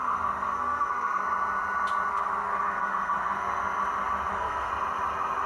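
Model train running: a steady whirring hum from a Märklin HO-scale model of a NOHAB diesel locomotive moving slowly along the track, with two faint clicks about two seconds in.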